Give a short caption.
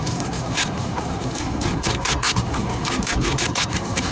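Kitchen knife chopping curly parsley on a plastic cutting board.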